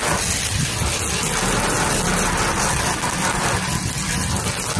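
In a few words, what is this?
water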